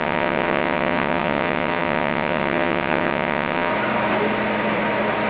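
Steady electrical hum over an even hiss, with no distinct events.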